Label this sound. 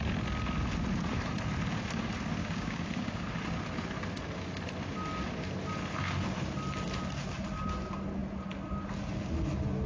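track loader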